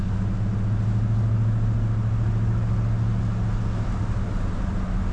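LS V8 in a GMC Squarebody pickup running steadily under way, heard from inside the cab as a low, even drone. All eight cylinders are firing now that the loose ground wire on the cylinder head has been tightened.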